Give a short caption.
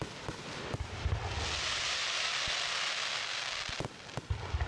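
Aerial firework shells bursting in quick succession.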